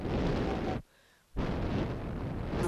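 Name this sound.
wind noise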